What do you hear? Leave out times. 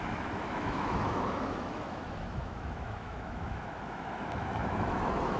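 Road traffic.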